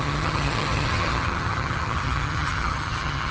Bavariaring, Ludwigsvorstadt-Isarvorstadt - on the road
Walking on the road, Bells, Traffic Sound, The sound of traffic lights
Munich, Germany, 11 May 2014